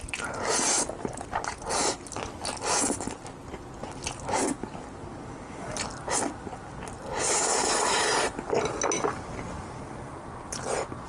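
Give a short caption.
Close-miked eating of jjajang ramyeon noodles: wet chewing with small clicks, broken by several short, louder slurps.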